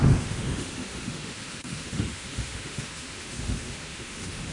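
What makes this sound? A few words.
thunderstorm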